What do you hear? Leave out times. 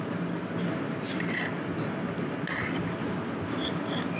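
A metal spoon clinking and scraping against a ceramic bowl while stirring chicken pieces in thick gravy: a scatter of small clicks.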